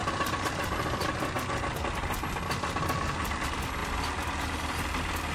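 Small outboard motor running steadily, pushing a small boat along.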